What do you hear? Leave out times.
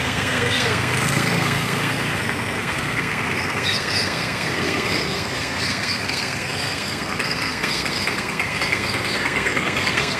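Outdoor street ambience: birds chirping and calling repeatedly over a continuous background of traffic noise.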